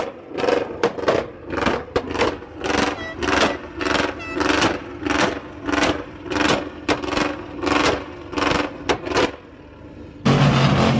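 Voices of a crowd in short bursts, about two a second. Then, after a sudden cut near the end, a loud vehicle engine running steadily.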